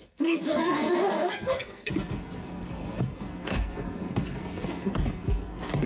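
A person laughing for about two seconds. Then comes a run of soft thumps and scuffles over a low hum, as two tabby cats play-fight and wrestle on a bed.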